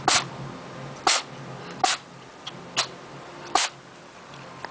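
A cat making five short, sharp bursts of sound, about one a second, the fourth weaker than the rest.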